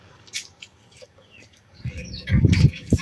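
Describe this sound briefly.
Water from a hand pump pouring and splashing into a plastic bucket, in two long spells with patchier splashing between.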